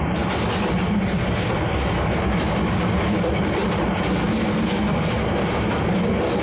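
Passenger train carriage running along the track, heard from inside: a steady rumble with rattling running through it.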